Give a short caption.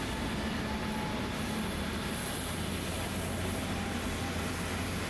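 Airbus airliner's turbofan engines running, a steady loud rumble with a faint whine that slowly falls in pitch.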